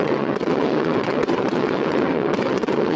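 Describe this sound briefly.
Fireworks display: a continuous, dense crackle crowded with rapid sharp bangs from bursting aerial shells, with no let-up.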